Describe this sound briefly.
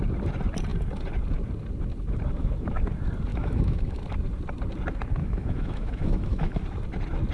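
Mountain bike riding fast downhill on a rough dirt trail: wind buffeting the camera's microphone, a steady low rumble, with the bike rattling and clicking over the bumps.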